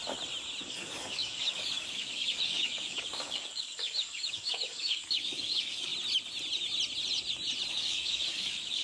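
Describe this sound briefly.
A brood of newly hatched chicks peeping constantly, a dense chorus of short high cheeps.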